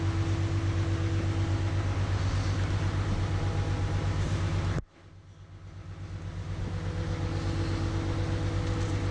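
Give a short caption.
Backhoe's diesel engine running steadily close up from the cab while it lifts a load on its hook.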